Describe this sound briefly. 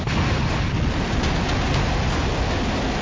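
Rocket motor of an intercontinental ballistic missile at launch: a loud, continuous rushing roar with a heavy low rumble.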